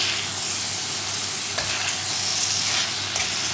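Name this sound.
stir-frying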